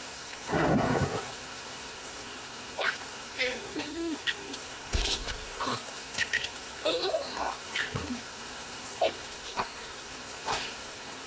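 Steady rain falling, with a low rumble about half a second in. Short squeaky gliding sounds and a few sharp clicks are scattered through.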